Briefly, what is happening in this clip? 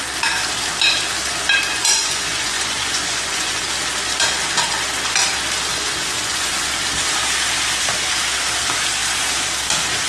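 Mutton frying in spiced oil in a frying pan, a steady sizzle.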